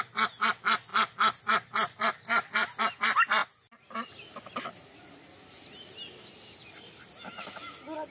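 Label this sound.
duck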